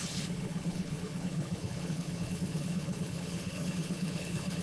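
Electric motor of a boat's power engine hatch running steadily as it lifts the hatch over the engine compartment, after a short rush of sound at the very start as it kicks in.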